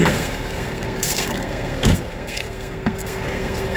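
Two short knocks about two seconds apart as an open rear door of a Hummer H2 and its frame are handled, over a steady hum.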